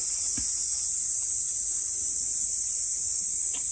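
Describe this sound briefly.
A steady high-pitched insect chorus, with faint scattered rustles and crunches of cats chewing and pawing in dry leaf litter.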